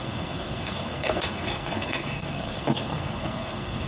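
Steady high-pitched chirring of insects, likely crickets, with a few light clicks and taps as a seasoning shaker is handled over the pot.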